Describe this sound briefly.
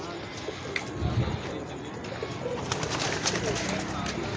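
Domestic pigeons cooing, low and intermittent, with faint clicks and rustles as a pigeon is handled.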